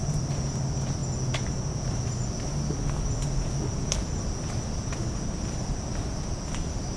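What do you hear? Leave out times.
Night insects trilling in one steady, high-pitched tone, with a few faint sharp clicks scattered through it.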